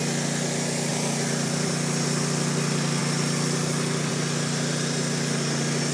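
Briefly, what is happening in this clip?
Logosol B751 PRO band sawmill's engine idling.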